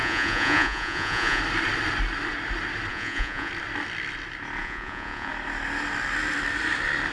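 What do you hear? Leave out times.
Motocross bike engine revving hard and rising and falling with the throttle as it is ridden around a dirt track, with a few sharp knocks from bumps.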